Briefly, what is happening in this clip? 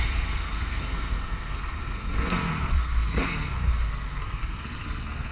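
On-board sound of a dirt bike being ridden hard: the engine note climbs and drops again and again as it revs up through the gears, with wind buffeting the microphone.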